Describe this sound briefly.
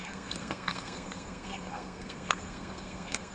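Scattered sharp clicks of a small knife cutting almonds into slivers, with pieces dropping onto a steel plate.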